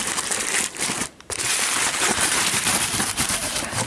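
Packaging crinkling and rustling as a camera body is handled and lifted out of its box, with a brief pause about one and a half seconds in.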